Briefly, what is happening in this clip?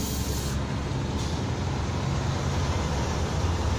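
Steady low engine drone and road noise heard from inside a heavy vehicle's cab on a mountain descent.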